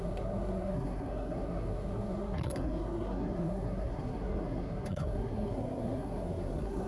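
Kubota U35-4 mini excavator's diesel engine running steadily under hydraulic work as the bucket and thumb grab and lift a log. Two short sharp knocks about two and a half and five seconds in.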